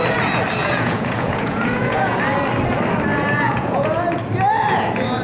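Several voices calling out and shouting across an open ballfield, overlapping without pause, with one louder shout about four seconds in.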